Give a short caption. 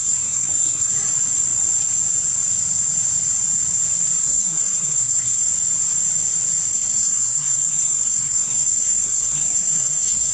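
Steady high-pitched drone of insects over a low steady rumble.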